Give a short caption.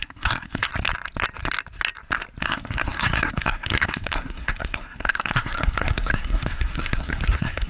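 Action camera strapped to a running dog's harness, jolting with every bound: rapid, irregular knocks and rattles of the camera mount and harness, over wind buffeting the microphone.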